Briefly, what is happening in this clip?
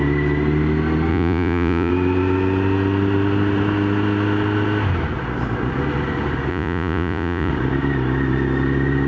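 Motorcycle engine running under way, picked up by a microphone inside the rider's helmet.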